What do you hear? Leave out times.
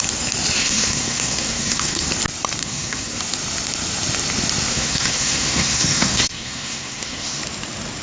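Wood fire crackling under freshwater mussels roasting on a bamboo grill, the juices in the open shells sizzling, with scattered sharp pops.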